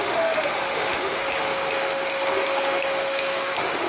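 Small irregular clicks and ticks from a plastic lotion bottle being squeezed and handled over a bowl, about two or three a second, over a steady faint hum.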